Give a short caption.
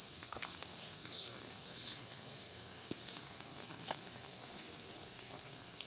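A steady, high-pitched insect chorus droning without a break, with a few faint scattered ticks.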